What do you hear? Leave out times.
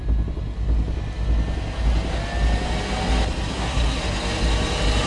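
Helicopter hovering close overhead.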